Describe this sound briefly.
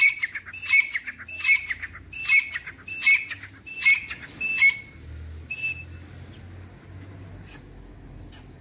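Grey francolin (teetar) calling.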